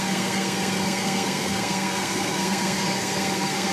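Shinkansen restroom ceiling exhaust fan, two tiny computer-style fans behind a slotted grille, running with a steady whirring hum and a constant low tone.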